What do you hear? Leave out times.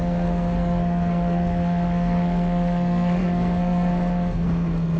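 Yamaha Tracer 900 GT's three-cylinder engine through an Akrapovic titanium full exhaust with the dB killer removed, heard onboard while riding.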